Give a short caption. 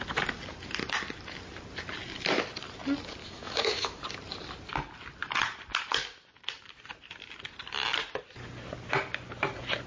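Stiff plastic blister packaging crinkling and cracking in irregular sharp snaps as a wireless computer mouse is pried out of its cardboard backing.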